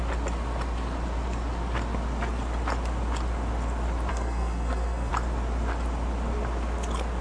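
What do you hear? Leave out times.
A person chewing and biting flatbread, with small mouth clicks and crunches, over a steady low hum.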